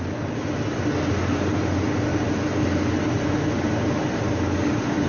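Steady mechanical hum with a low droning tone, unbroken and even in level.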